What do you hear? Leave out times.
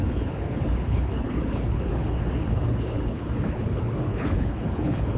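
New York City subway train running on elevated track, heard from inside the car: a steady rumble of wheels on rail with scattered clicks over rail joints.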